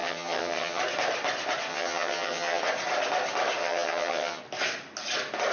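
Cake batter being beaten by hand with a spoon in a plastic mixing bowl, creamed butter and sugar with beaten eggs: a rapid, rhythmic scraping and slapping of the spoon against the bowl. There is a brief break about four and a half seconds in.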